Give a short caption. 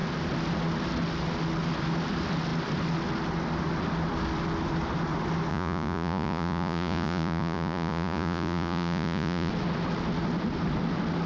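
Mercury Optimax two-stroke outboard running steadily at cruising speed on a Lund 1875 Pro-V bass boat, a constant low drone over a steady rush of wind and water past the hull.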